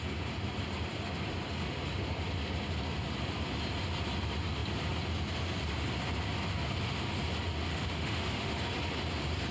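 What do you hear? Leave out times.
Norfolk Southern freight train's open-top cars rolling past: a steady rumble and rattle of steel wheels on rail.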